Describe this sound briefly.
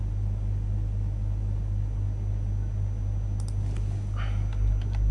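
Sparse computer keyboard typing: scattered keystrokes as a username and password are entered, over a steady electrical hum.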